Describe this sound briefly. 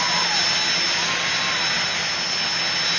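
Jet dragster's turbine engine whining at the starting line.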